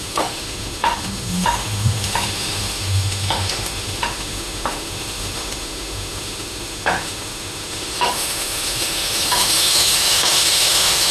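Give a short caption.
Vegetables frying in hot oil in a nonstick pan.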